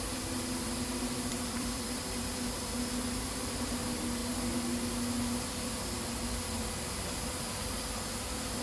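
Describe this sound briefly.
Steady background hiss with a faint steady hum and a thin high whine.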